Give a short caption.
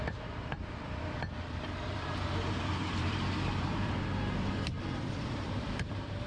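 Heavy cleaver chopping goat meat and bone on a wooden log block: about a dozen sharp, irregular chops.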